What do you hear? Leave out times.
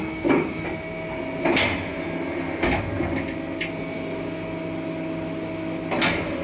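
Johnford TC-35 CNC lathe running through its program, with a steady hum throughout.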